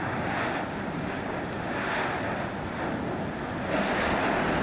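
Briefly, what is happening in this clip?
Mount Yasur's active crater erupting: a continuous rushing rumble of its vents degassing and throwing out glowing lava.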